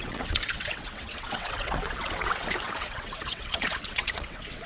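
Water trickling and splashing lightly along the hull of a Hobie Tandem Island sailing kayak under way, in small irregular splashes.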